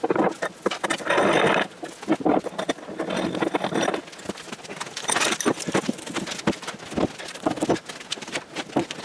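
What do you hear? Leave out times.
Pipe clamps and wooden cauls being set and tightened on an oak tabletop glue-up: irregular clanks, clicks and knocks of metal clamp parts against pipe and wood, with short scraping slides of clamp jaws now and then.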